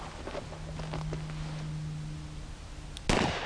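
A single shot from a Smith & Wesson Model 637 snub-nosed .38 Special revolver firing Corbon .38 Special +P 110-grain hollow points, about three seconds in, with a short echo trailing off after the bang.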